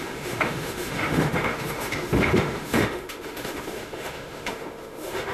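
Irregular light knocks and clatters with some shuffling, the loudest about three seconds in: a chair and other furniture being handled as people move about.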